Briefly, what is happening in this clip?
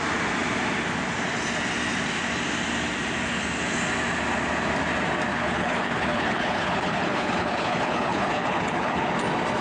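Palm oil mill machinery running: a loud, steady industrial rumble and hiss with a faint low hum underneath.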